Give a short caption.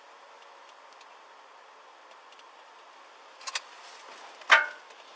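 Steady road noise inside a moving patrol car's cabin.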